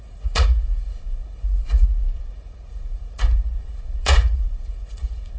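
Handling knocks from a tape-wrapped silicone rubber mould being turned over in the hands and set down on a metal sheet: four dull knocks over a few seconds, the last the loudest, with faint rustling between them.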